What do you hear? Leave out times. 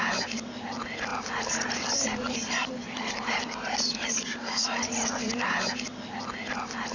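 A person whispering in short breathy phrases, over a steady low hum.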